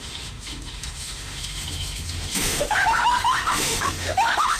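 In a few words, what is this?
water tap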